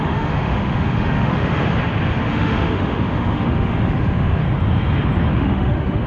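Boeing C-17A Globemaster III's four Pratt & Whitney F117 turbofan engines running loud and steady as the jet moves along the runway. A faint high whine joins about two and a half seconds in.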